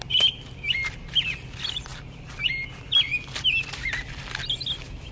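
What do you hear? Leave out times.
Small birds chirping over and over in short rising and falling notes, over a steady low hum.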